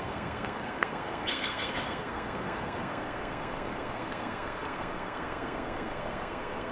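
Steady outdoor background hiss, with a short bird call about one and a half seconds in and a few faint ticks.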